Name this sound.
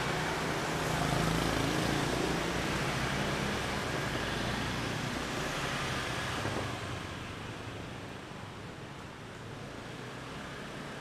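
motor scooter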